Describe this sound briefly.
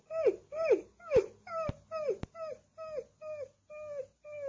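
A husky-type puppy "talking".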